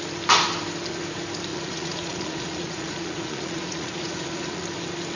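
Chicken and sauce simmering in a wok over a gas burner, a steady hiss of the cooking over a low hum. One brief loud sound cuts in about half a second in.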